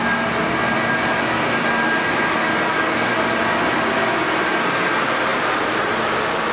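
Colas Rail Plasser & Theurer on-track maintenance machines, including a USP 5000 ballast regulator, passing close by through the station. Their diesel engines and wheels on the rails make a loud, steady noise with a faint high whine, and it cuts off abruptly at the very end.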